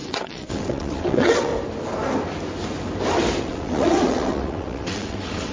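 The long zipper of a padded fabric board bag being pulled open, with the bag's nylon cover swishing and rustling as it is handled. The sound comes in several uneven swells.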